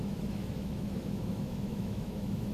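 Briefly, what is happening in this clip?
A steady low hum with a faint hiss, unchanging throughout, with a thin steady tone above the main drone.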